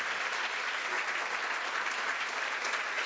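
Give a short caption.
Audience applauding steadily, a dense patter of many hands clapping at the close of a speech.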